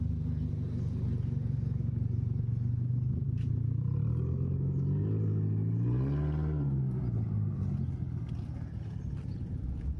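Toyota Corolla sedan pulling away with its exhaust butterfly valve open, a loud, raspy engine note. The pitch holds steady at first, climbs as the car accelerates to a peak about six and a half seconds in, then falls and fades as it drives off.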